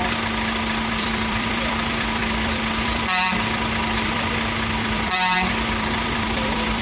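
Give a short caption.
Truck air horn sounding short blasts.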